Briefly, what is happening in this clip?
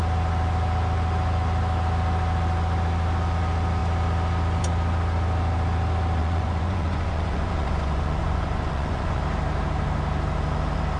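Cessna 172's piston engine and propeller droning steadily in cruise flight, heard inside the cabin over wind and airflow noise. The low hum shifts in strength a few times.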